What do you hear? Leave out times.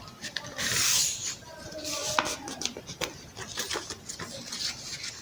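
A sheet of paper rustling and crackling in short bursts as it is folded and creased by hand.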